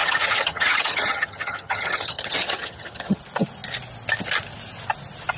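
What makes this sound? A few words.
rustling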